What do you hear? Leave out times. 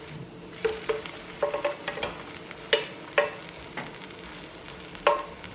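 Potato-and-celery-leaf pancakes sizzling in oil in an electric skillet.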